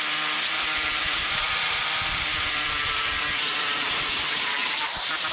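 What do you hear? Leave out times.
Electric angle grinder with a sanding disc running steadily, sanding loose, flaking paint off a wooden oar blade. The motor's steady whine sits under a rough rasp as the disc works the surface.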